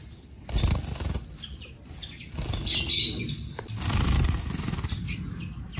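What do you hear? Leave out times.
A soaking-wet small songbird shaking and fluffing its feathers to throw off bathwater, giving a few short bursts of feather rustle and wing flutter, with a few soft chirps.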